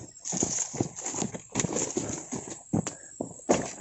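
Footsteps on a dry dirt path strewn with dead leaves and grass, about two to three steps a second, with some rustling. One sharper, louder knock comes near the end.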